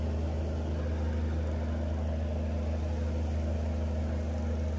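Riverboat's engine running steadily on board: a deep, even hum with a rushing noise over it.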